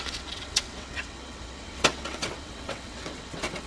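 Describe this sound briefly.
Scattered small clicks and ticks of a screwdriver working out the screws of a copier's rear cover, metal bit against screw head and panel.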